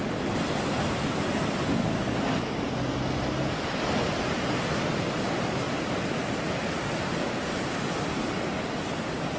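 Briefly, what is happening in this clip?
Heavy surf and breaking waves, a loud steady rush of water.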